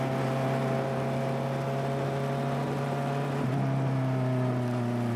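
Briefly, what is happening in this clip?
An engine running under changing throttle.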